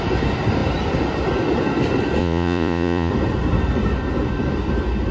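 Metra commuter train's stainless-steel bi-level passenger cars rolling past on the rails: a steady rumble of wheels on track with faint, steady high tones over it.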